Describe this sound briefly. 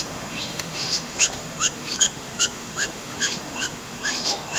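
White-browed bulbul nestlings begging at the nest.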